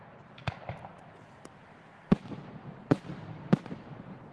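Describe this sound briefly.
Aerial fireworks bursting.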